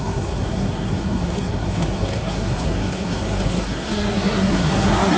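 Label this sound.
vehicle engine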